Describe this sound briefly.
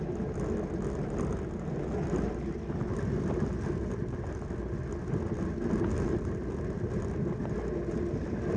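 Track bicycle ridden at racing speed: a steady rolling whir from the tyres and drivetrain over a constant rushing noise.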